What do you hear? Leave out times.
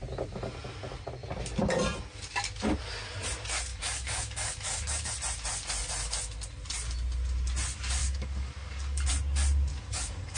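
Aerosol spray-paint can spraying.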